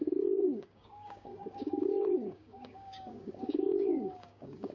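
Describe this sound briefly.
Rock pigeon cooing.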